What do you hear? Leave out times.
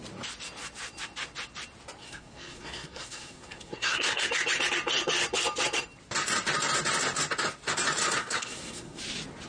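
Dried clay being scraped and rubbed off a wooden board and the pottery wheel head with a hand scraper, in runs of quick rasping strokes.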